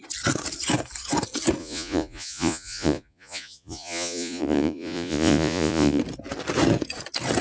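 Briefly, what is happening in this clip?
Slushy ice being chewed and crunched close to a clip-on microphone, in quick dense runs with brief pauses, along with a metal spoon scraping and scooping through the slush in the tub.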